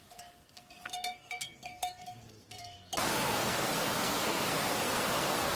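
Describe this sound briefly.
Rushing mountain stream.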